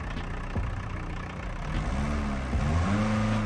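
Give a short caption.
VW Caddy Mk1's 1.6-litre four-cylinder diesel engine running on its newly fitted standard exhaust, the throttle worked by hand at the injection pump so the revs rise and fall.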